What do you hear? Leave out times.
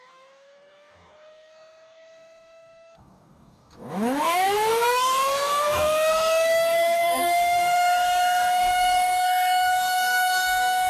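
Outdoor warning siren.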